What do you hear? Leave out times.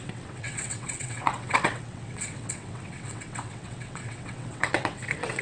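Toy poodle eating from a plastic bowl: faint chewing and small clicks of food and muzzle against the bowl, in short spells with pauses.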